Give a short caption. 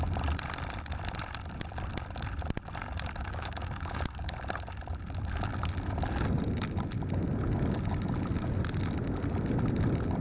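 Mountain bike ridden fast, heard from a camera on the bike: continuous tyre rumble and rattling of the bike, with wind rushing over the microphone.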